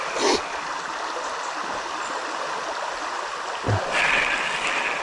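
River water rushing steadily over the riffles, with one short sharp knock about half a second in and a brief louder stretch of noise a little past the middle.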